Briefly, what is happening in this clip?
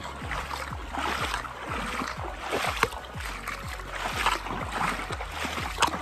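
Legs wading through a knee-deep forest river.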